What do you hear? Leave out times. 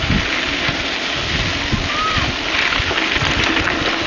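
Riding a mountain bike along a dirt and gravel road: a steady rush of wind and tyre noise, with frequent low bumps and knocks as the bike jolts over the rough surface.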